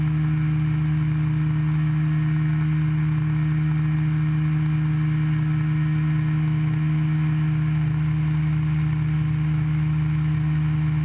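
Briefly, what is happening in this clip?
Ultralight aircraft engine and propeller droning steadily in flight, heard from the open cockpit.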